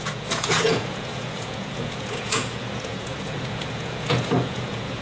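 Scattered light clicks and knocks as a MIG welder's gun cable plug is handled and pushed into the machine's front connector: a cluster of them about a second in, a sharp click midway, and two more near the end.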